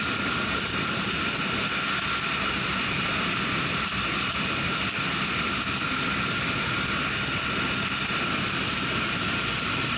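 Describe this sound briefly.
Motorcycle engine running at road speed under heavy wind rush past the onboard camera, the engine note rising and falling a little through the bends.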